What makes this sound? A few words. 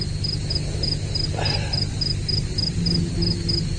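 crickets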